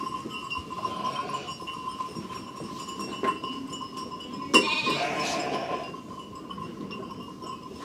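Sheep bleating in their pen, with one loud, drawn-out bleat about five seconds in.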